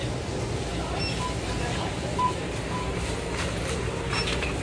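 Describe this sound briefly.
Steady low rumble of store background noise at a supermarket checkout, with scattered clicks and knocks of goods and a cart being handled and a few short, faint beeps.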